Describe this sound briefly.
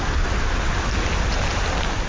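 Wind rumbling on the microphone over the steady wash of sea surf on a beach, with a few faint clicks.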